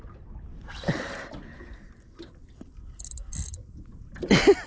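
An angler breathing hard and grunting while fighting a large fish on a bent rod, over faint water against a small boat's hull: a hard exhale about a second in, two short high clicks past the middle and wordless grunts near the end.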